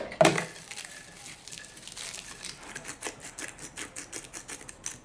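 A plastic deli-container lid is pulled open with a sharp pop, then ridged potato chips are crushed by hand, giving a quick run of crisp crackles that stops shortly before the end.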